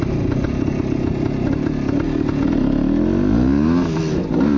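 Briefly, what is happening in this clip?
1972 Yamaha RT2 360's two-stroke single-cylinder engine running under way.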